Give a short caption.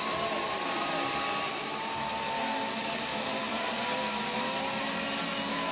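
A large crowd yelling and cheering together in a steady roar, with single long screams and whoops rising and falling above it.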